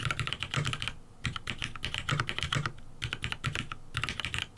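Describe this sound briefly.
Typing on a Helix Lab Aaru TKL mechanical keyboard with lubed Cherry MX Black linear switches and PBT keycaps: fast runs of keystrokes with brief pauses between them.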